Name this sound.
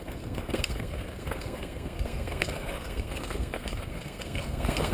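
mountain bike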